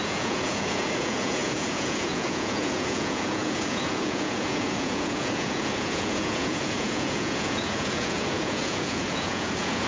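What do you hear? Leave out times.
Two freight trains' cars passing at once, an intermodal train of trailers in well cars and a train of covered grain hoppers, in a steady loud rumble with wheels clacking over the rail joints and a faint high wheel squeal now and then.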